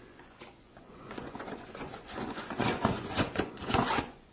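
Cardboard box rustling and a plastic Hot Wheels curve track piece scraping against it as the piece is slid out, a run of small irregular scrapes and clicks starting about a second in.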